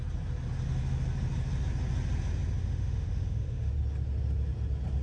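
Semi-truck diesel engine running as the truck rolls slowly: a steady low rumble with a hiss over it.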